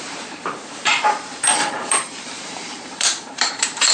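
About seven light clicks, taps and metallic clinks as hand tools (a grip clamp and a drill bit) are handled on a table saw top; two clinks near the middle ring briefly like metal on metal.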